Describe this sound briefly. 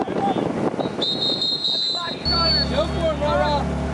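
Outdoor sound of a lacrosse game: scattered shouts and calls from players and spectators.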